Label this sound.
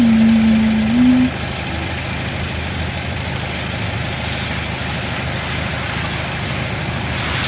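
car engine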